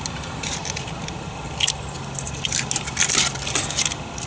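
Scattered crinkles and light taps: aluminium foil being peeled back from a block of cheese, and the cheese and a knife set down on a plastic chopping board. The sharpest tap comes a little over three seconds in.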